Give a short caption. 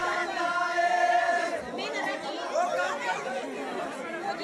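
A group of men singing a Pahadi folk chant together in long held notes, mixed with crowd chatter.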